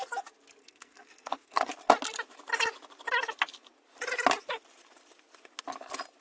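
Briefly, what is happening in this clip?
Metal parts of an old hand drill being handled and set down on a workbench: scattered clicks and clinks, with several short wavering squeaks in between.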